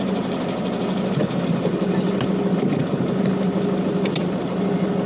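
Car engine running steadily at low speed on a rough dirt track, with a few sharp knocks as the car jolts along, the loudest one late on.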